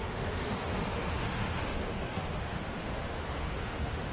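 Steady, loud rush of pouring and splashing water, the constant din of an indoor water park.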